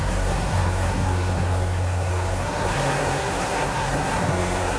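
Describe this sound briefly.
Narrowboat's inboard engine running steadily, a low hum with a constant rhythmic drone, heard from on board inside a narrow rock-hewn canal tunnel.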